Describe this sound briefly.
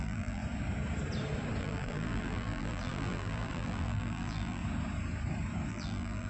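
Steady outdoor rumble and hiss, heaviest in the low end.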